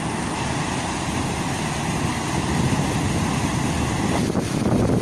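Steady rush of water spilling over a low concrete weir and churning below it. It grows louder and choppier about four and a half seconds in.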